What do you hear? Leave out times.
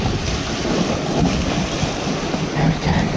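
Sea swell washing and breaking against the rocks below, with wind buffeting the microphone.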